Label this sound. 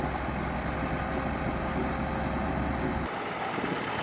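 motor grader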